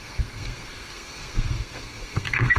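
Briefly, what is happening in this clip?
Whitewater of a steep creek running at high water, heard from a kayak at water level: a steady rush broken by sharp splashes and water slapping on the boat and camera.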